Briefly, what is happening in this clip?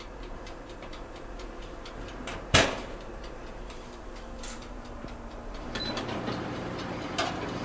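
Toaster oven's dial timer ticking steadily.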